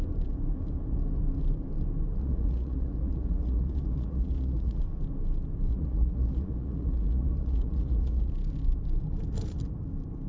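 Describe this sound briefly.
Road noise of a car driving, heard inside the cabin: a steady low rumble of tyres and engine.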